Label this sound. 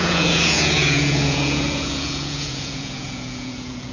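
motor vehicle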